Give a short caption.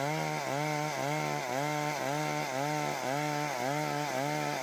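Stihl MS 382 two-stroke chainsaw running at high revs while ripping a log lengthwise. Its pitch dips and climbs back several times as the chain loads in the cut and the throttle eases.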